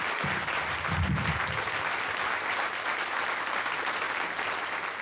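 Audience applauding, fading out and cutting off near the end.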